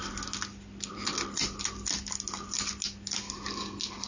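Adhesive tape and plastic model-kit parts being handled to tape down cracked pieces on a sprue: a run of irregular sharp clicks and crackles, the loudest about one and a half seconds in.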